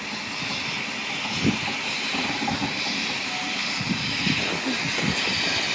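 Steam rotary snowplough Xrotd 9213 running with its rotor wheel turning: a steady hiss of steam, with irregular low thumps.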